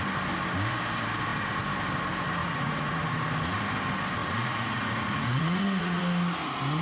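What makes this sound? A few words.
lawn mower engine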